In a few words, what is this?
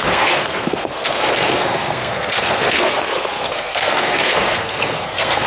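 skis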